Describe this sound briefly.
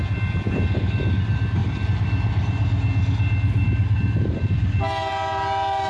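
Canadian Pacific diesel locomotives approaching a level crossing: a steady low diesel rumble under the ringing of the crossing signal bell.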